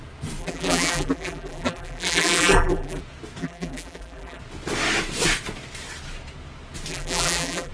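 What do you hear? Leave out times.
Box straps being pulled and a cardboard box handled during unpacking: a run of rustling, scraping swishes.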